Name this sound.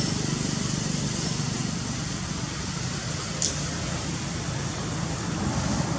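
background noise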